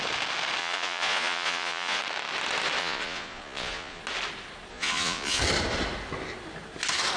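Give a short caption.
Fireworks display.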